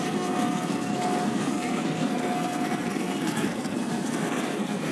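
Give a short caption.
A passenger train runs through a level crossing, its rail noise mixed with idling motorbike engines, while a steady warning tone from the crossing signal sounds.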